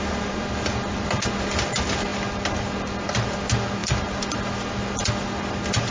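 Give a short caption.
Scattered light clicks and taps of thin laser-cut wooden kit parts being pressed out of their sheet and set down on a paper plan, at an irregular pace, over a faint steady hum.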